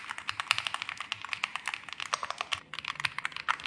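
Fast typing on an EPOMAKER Galaxy80 full-aluminium mechanical keyboard: a quick, uneven stream of key clacks, several strokes a second.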